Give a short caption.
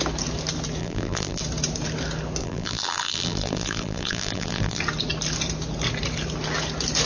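Black mussel shells clicking and clacking as they are handled and pried open by hand, with wet sauce squelches and chewing.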